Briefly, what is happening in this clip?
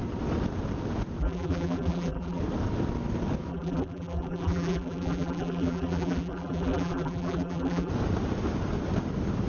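Steady wind rush on the microphone of a camera mounted on a moving motorcycle, with the motorcycle's engine running beneath it at a steady road speed.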